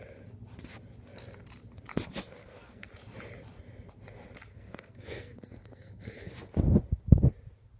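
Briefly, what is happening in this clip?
A cat sniffing at and pawing a plastic toy on carpet, close to the microphone.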